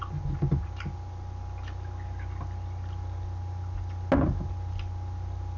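A steady low hum with faint small ticks, then a single sharp knock about three-quarters of the way through as a bottle of bokbunja wine is set down on the table after pouring.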